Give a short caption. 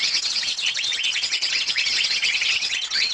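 Bird-lure recording of a noisy flock of small songbirds calling all at once: a dense, continuous chatter of short high chirps and quick twitters.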